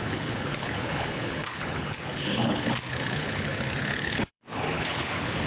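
Hot cooking oil sizzling steadily in a giant steel cooking pot as more oil is poured in. The sound breaks off completely for a moment a little over four seconds in.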